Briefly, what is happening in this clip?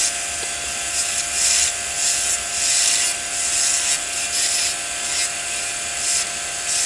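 Wood lathe running with a steady whine.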